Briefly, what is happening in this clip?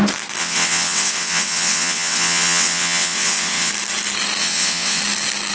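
Electric arc welder welding the seams of a stacked steel billet.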